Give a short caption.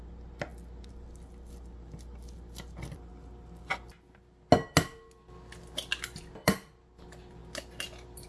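Eggs cracked one after another on a glass mixing bowl.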